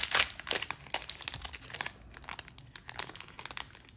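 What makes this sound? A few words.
card pack wrapper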